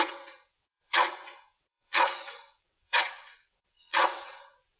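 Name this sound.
timer tick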